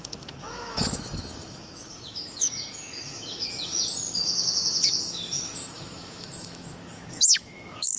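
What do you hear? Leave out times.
Garden birdsong: several wild birds chirping and singing in short, high-pitched overlapping calls.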